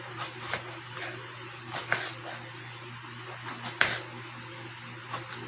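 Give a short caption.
Kitchen knife chopping vegetables on a plastic cutting board.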